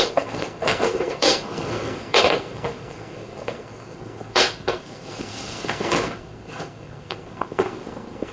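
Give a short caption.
A small cat playing on a laminate floor, batting at a small object and stepping onto a cardboard box. It makes scattered light taps and scrapes.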